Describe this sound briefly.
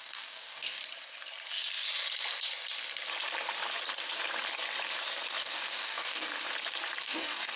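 Marinated chicken pieces frying in hot oil in a wide metal kadai: a steady sizzle full of small crackles and spits.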